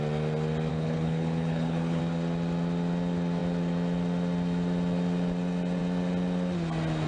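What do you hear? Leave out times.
Small engine of a child's ATV running under throttle while being ridden.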